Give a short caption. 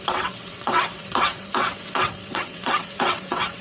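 Chopped capsicum, cabbage, beans and green chillies hitting hot oil in a kadai and sizzling loudly, stirred with a spatula that scrapes and knocks against the pan.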